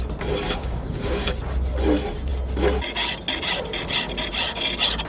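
Hand file rasping back and forth over a small metal musket lock part, in a run of repeated strokes.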